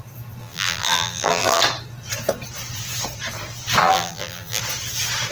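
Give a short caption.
Hands mixing and kneading soft flour dough in a plastic bowl: irregular knocks and slaps of hand and dough against the bowl, with soft rubbing and rustling between them.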